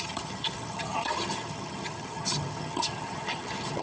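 Tennis ball knocks on a hard court: several sharp, separate hits and bounces at uneven intervals, the loudest about a second in.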